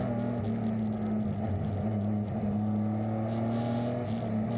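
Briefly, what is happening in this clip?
A race car's engine heard from inside its cabin, running hard on track, its pitch stepping and gliding up and down with gear changes.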